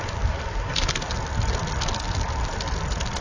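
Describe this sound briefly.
Bicycle riding along a concrete path: a steady low rumble of tyre and wind noise, with a few sharp clicks and rattles from the bike now and then.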